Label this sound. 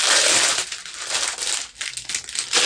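plastic packaging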